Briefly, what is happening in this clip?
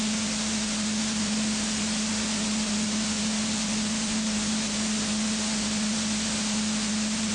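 A steady, loud hiss with a constant low hum under it, unchanging throughout.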